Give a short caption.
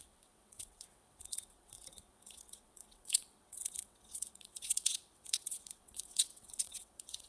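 Silicone-coated whisk mashing and beating softened butter in a glass bowl. It starts as scattered sticky clicks and squelches.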